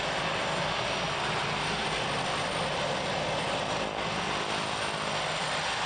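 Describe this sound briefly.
Walter M601 turboprop of a Turbine Legend running steadily at taxi power, its three-bladed propeller turning: an even rushing sound with a thin, steady high turbine whine.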